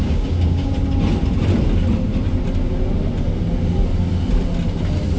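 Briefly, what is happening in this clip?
SANY 305 excavator's diesel engine running steadily under load as it works its hydraulics, with a few light knocks along the way.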